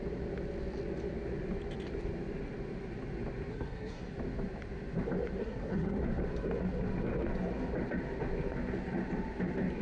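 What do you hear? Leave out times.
Moscow Central Circle electric train (ES2G Lastochka) running, heard from inside the carriage.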